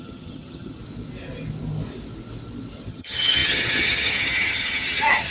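Low shop background sound. About halfway through it is cut off abruptly by a handheld electric angle grinder running loudly against the steel go-kart frame, a steady high whine with grinding noise.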